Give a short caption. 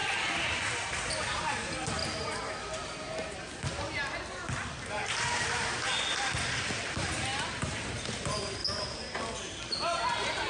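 Basketball being dribbled on a gym floor during a game, with voices of players and spectators around it.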